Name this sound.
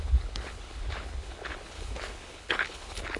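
footsteps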